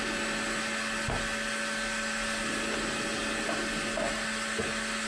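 A few small clicks and knocks of hands working a fitting inside a PC case, the sharpest about a second in, over a steady electrical hum.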